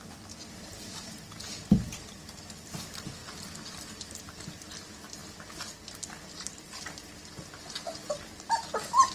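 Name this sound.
puppy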